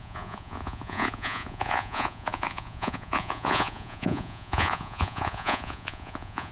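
Scissors cutting through the cardboard backing of a microSD card retail package: a quick run of sharp snips and paper crackles. Near the end the card stock is pulled and peeled apart.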